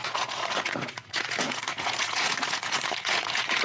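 Blind-box packaging being handled and opened by hand: a cardboard box, paper insert and the crinkly blue foil bag inside, giving dense, irregular crinkling and crackling with a short lull about a second in.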